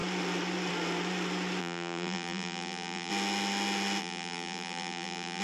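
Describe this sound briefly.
Vitamix blender running steadily, blending frozen bananas and water into a thick smoothie.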